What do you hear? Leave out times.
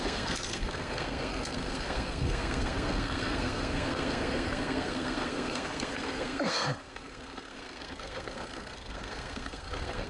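Mountain bike being ridden on a dirt trail: tyre rumble, wind on the microphone and rattling clicks from the bike.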